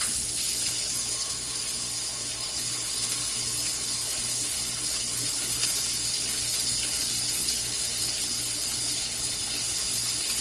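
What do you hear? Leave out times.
Diced onions sizzling on a discada, a steel plow-disc wok, over charcoal.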